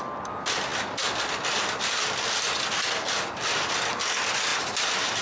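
A tall unicycle's tyre rolling over a metal grated gangway, starting about a second in. It makes a loud, dense rattle of rapid clicks that carries on steadily.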